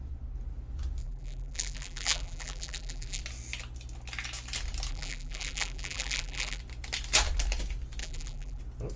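Foil wrapper of a Pokémon booster pack crinkling and tearing as it is ripped open by hand: a run of crackly rustles, loudest about two seconds in and again near seven seconds, over a steady low hum.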